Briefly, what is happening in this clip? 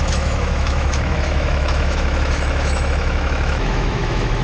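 Tractor engine running steadily, heard from inside the cab while it pulls a rotary hay rake through the field.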